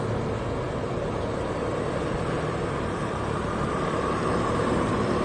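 Motorbike running at riding speed, with steady engine, wind and road noise; a steady whine grows a little louder about three and a half seconds in.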